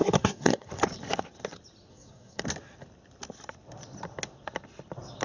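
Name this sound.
handling noise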